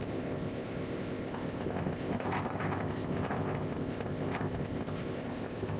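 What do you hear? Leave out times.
Motorcycle riding along a road, a steady rush of wind buffeting the microphone over the engine and tyre noise.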